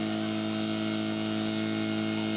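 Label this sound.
fire pump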